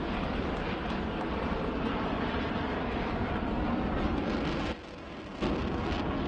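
Jet noise from a USAF Thunderbirds F-16 flying past low with its smoke on, loud and steady, dipping briefly about five seconds in.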